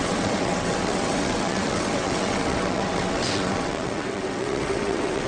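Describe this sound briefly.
Steady drone of a powder-coating line's machinery and overhead shovel conveyor, a constant hum with a few sharp metallic clinks.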